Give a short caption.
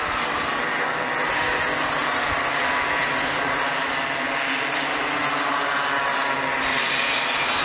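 Small two-stroke engines of Bambino-class racing karts running on track, several at once, their pitch rising and falling as the drivers accelerate and lift through the corners.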